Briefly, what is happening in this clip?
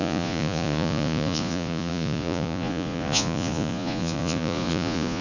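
Scattered small clicks and taps of a thin screwdriver tip against the hard plastic roller bar of an Epson L120 printer as the paper-feed rollers are pried out, over a low steady hum.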